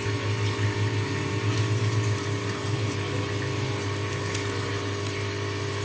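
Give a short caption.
Pan of pulao water with rice, potatoes and peas boiling on a high flame, an uneven bubbling over a steady low hum.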